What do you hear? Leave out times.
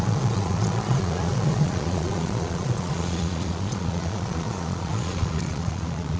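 Steady low outdoor rumble, like wind or distant traffic, with a few faint sharp clicks scattered through it.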